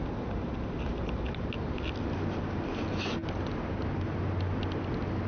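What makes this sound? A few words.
ambience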